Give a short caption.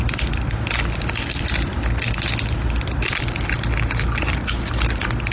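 Plastic snack wrapper crinkling and crackling in irregular sharp bursts as it is bitten and pulled at with the fingers, a packet that is hard to tear open.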